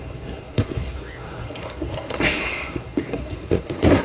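Pliers prying spot-welded nickel strips off 18650 lithium-ion cells: scattered sharp clicks and snaps with a brief scraping tear a little past two seconds in, and the loudest snap about four seconds in.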